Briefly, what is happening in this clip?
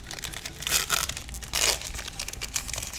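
A Magic: The Gathering booster pack's foil wrapper being torn open and crinkled by hand.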